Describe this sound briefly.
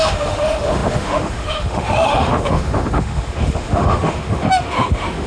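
A flock of swans calling, many short overlapping calls one over another.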